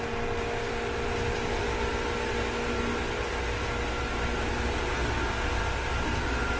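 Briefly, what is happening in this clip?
Seibu 2000 series electric train running between stations, heard inside the car above the line breaker.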